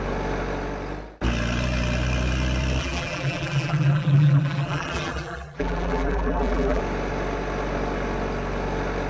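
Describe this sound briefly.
Birds chirp briefly.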